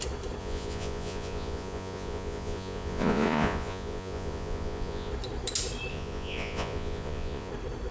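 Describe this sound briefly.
Small metal clicks of a 10 mm bolt being put back on and tightened at an engine's starter solenoid with a hand tool, over a steady low hum.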